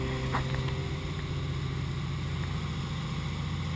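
A boat's engine running steadily under way: a low drone with a steady rush of noise over it. A brief click about half a second in.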